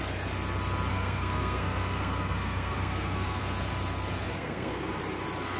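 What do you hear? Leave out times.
Generac home standby generator engine running steadily at constant speed, with an even low hum and a faint steady whine above it.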